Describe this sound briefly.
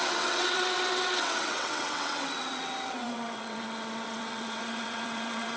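Four 70 mm eleven-blade electric ducted fans on an RC model jet airliner whining as the throttle is worked up and down during a run-up and taxi.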